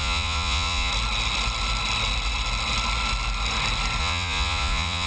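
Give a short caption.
Several supercharged Hemi V8 engines of a modified pulling tractor idling steadily, loud and close to the microphone.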